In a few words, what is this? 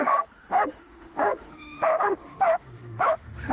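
dog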